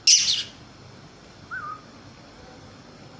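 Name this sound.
budgerigar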